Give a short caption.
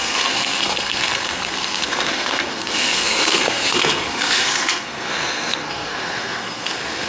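BMX bike being ridden slowly on asphalt: tyres rolling.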